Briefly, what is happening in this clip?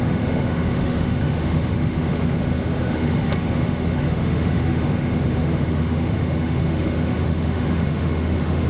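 Jet airliner engines and rushing air heard inside the cabin in flight: a steady low drone with a faint steady whine above it.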